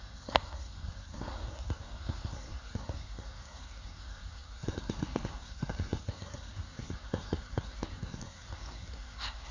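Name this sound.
clicks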